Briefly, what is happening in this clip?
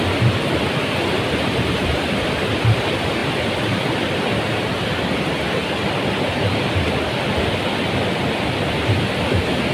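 Steady rush of small surf waves washing over a shallow, flat beach, with a few brief low thumps now and then.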